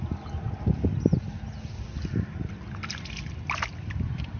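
Low, uneven rumble of wind buffeting the microphone, with small splashes and sloshing of hands working in shallow muddy water, a few short crackles near the middle.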